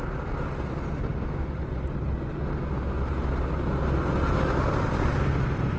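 Motor scooter riding in city traffic: a steady low engine hum with road and wind noise on the mounted camera's microphone, growing louder in the second half as it picks up speed. A single short click right at the start.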